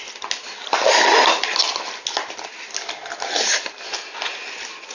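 Children eating noodles from paper cups with plastic forks: chewing, with scattered clicks and brief scraping and rustling bursts from the forks and cups.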